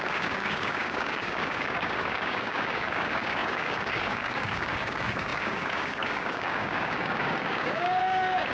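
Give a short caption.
Theatre audience applauding, a dense, steady clapping throughout.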